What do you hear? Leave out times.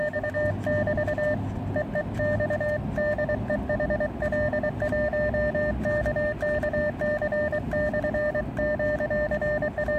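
Morse code (CW) sidetone from an Elecraft KX2 transceiver: a single steady tone switched on and off in quick dots and dashes as the operator keys a contact exchange with a paddle, with a low rumble under it.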